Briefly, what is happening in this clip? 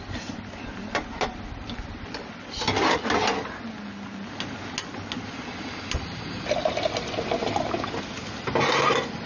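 Metal camp cookware and a gas canister stove being handled on a table: clinks, knocks and rattles.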